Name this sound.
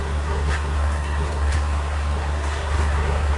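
mouse clicks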